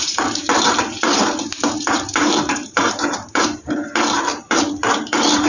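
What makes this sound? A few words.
spoon and pan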